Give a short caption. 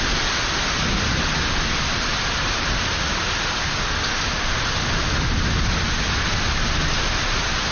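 Steady rain, an even hiss throughout, with low rumbles of thunder rolling in a few times.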